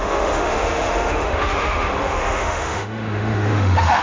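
A loud rushing noise like a speeding car for about three seconds. Near the end it gives way to a low engine drone that swells louder.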